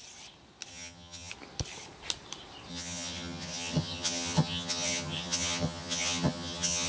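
A carrot being peeled by hand with a blade scraping off strips of skin: repeated short scraping strokes that come faster and louder about halfway through.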